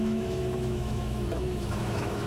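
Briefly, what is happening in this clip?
Diesel engine of a 40,000-pound John Deere excavator running steadily under load as its bucket pushes and pulls at a wood-framed house corner. Breaking wood and falling debris crunch over the engine.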